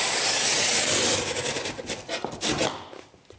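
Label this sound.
cardboard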